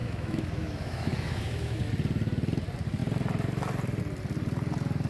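A small engine, of the motorcycle kind, running steadily close by, with street traffic noise around it.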